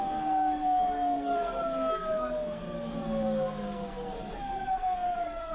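GTO-VVVF inverter and traction motors of an Osaka Municipal 66 series subway car whining in several tones that fall steadily in pitch as the train slows. About four and a half seconds in, the tones jump higher and fall again. The falling whine is the sign of regenerative braking as the train draws into a station.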